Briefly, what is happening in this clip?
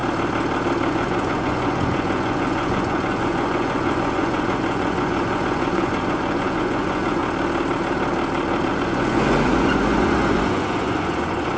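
1978 International dump truck's engine idling steadily.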